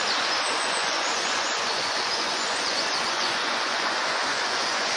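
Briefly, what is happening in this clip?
A small creek running over rocks: a steady rushing of water.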